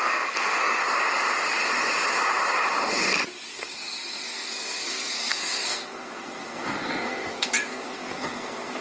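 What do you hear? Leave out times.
Electric arc welding: a few short bursts of arc.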